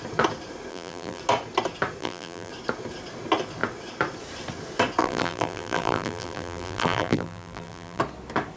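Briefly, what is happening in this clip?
Metal clicks and clinks of a steel shaft being worked back and forth by hand in a bushing of a Harley-Davidson Sportster's aluminium crankcase, lapping it in with grinding compound.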